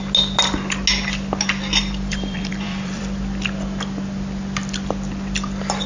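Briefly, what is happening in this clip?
Close-miked eating: chewing and biting on instant noodles, with scattered sharp clicks of a metal fork and spoon against a ceramic bowl. A steady low hum runs underneath.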